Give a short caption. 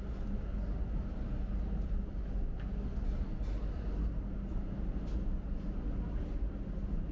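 Steady low rumble of a moving passenger train heard inside the carriage, with a few faint ticks.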